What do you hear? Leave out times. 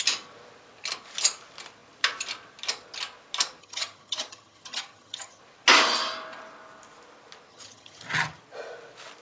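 A 12-ton hand-pumped hydraulic shop press clicking with each pump stroke as it forces a press-fit wrist pin out of a small-block Chevy piston and connecting rod.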